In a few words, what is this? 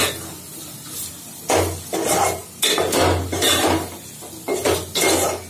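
spoon and pot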